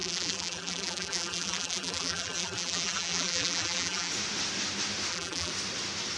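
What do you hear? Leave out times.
Freight train cars rolling past: a steady rushing noise of steel wheels on rail.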